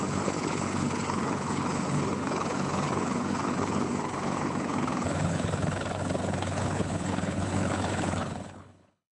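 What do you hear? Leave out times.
CH-53E Super Stallion heavy-lift helicopter hovering close by, its rotor and three turbine engines running loud and steady, with a low hum under a thin high whine.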